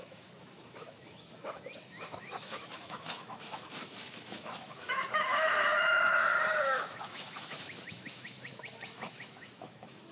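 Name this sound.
rooster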